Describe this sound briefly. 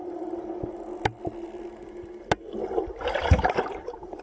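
Underwater ambience: a steady hum with three sharp clicks.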